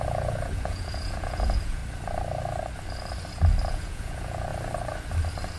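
Domestic cat purring faintly, in a steady rhythm of phrases that follow its breaths in and out. There is a soft low thump about three and a half seconds in.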